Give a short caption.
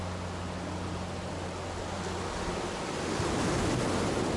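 Small ocean waves washing up on a pebble beach.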